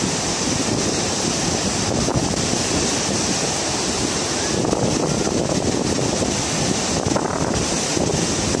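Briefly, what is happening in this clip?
Muddy floodwater of a wadi in flash flood rushing past in a loud, steady wash of noise, with wind on the microphone.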